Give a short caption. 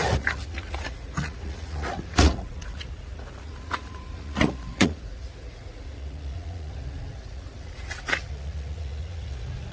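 Scattered clunks and clicks from a 2020 Kia Morning's boot floor cover and body panels being handled, over a low steady rumble.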